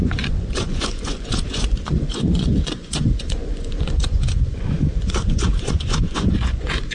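Knife scraping the scales off a tilapia: a rapid, irregular run of short rasping strokes, a few each second.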